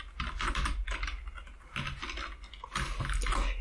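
Typing on a computer keyboard: a string of unevenly spaced key clicks.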